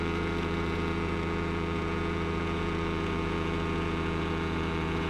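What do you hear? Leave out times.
Kolb Firestar II ultralight's engine and propeller running steadily in flight, heard from the cockpit.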